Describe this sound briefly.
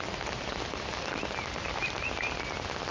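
Heavy rain falling non-stop on the surface of a flooded river: a steady, dense patter of drops.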